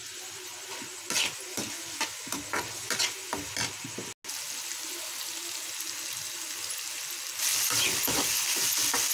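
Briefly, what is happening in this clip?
Chopped onions, green chillies and turmeric frying in oil in an iron kadai: a steady sizzle, with a metal spatula scraping and clinking against the pan.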